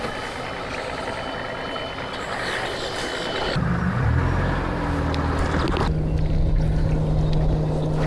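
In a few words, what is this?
boat motor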